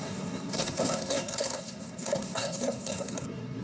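A silicone spatula stirring sugar and water in a stainless steel pot to dissolve the sugar for syrup: irregular scraping strokes against the metal with a faint ringing from the pot, starting about a second in.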